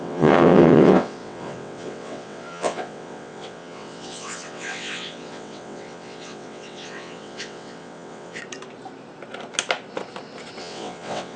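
A carton of chicken broth being opened and handled: a loud, muffled bump about half a second in, then small clicks and light rustles as the plastic screw cap is twisted off and the carton is handled.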